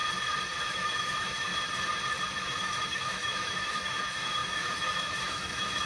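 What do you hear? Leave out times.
Belt-driven lathe cutting across the face of a large spinning metal disc, the tool and work ringing with a steady high-pitched squeal made of several tones at once.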